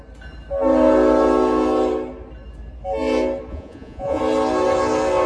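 Leslie RS5T five-chime air horn on a passing freight locomotive sounding the close of a grade-crossing signal: a long blast, a short one, then a long blast begun just past the middle and held, a steady multi-note chord.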